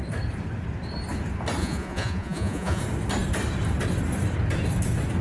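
Freight train boxcars rolling past at close range: a steady low rumble of steel wheels on rail, with irregular sharp clicks.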